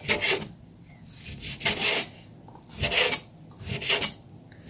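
Chef's knife chopping raw beef brisket into small cubes on a wooden cutting board: gritty rasping cuts with the blade striking the board, in about five quick clusters roughly a second apart.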